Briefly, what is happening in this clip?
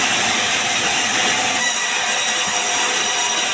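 Sawmill band saw ripping sengon (albizia) logs into beams: a loud, steady, hissing whine of the running blade cutting through the wood. A couple of brief knocks come from the timber on the saw table.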